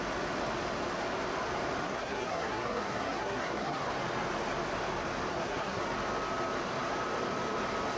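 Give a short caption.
R32 subway train running with a steady noise.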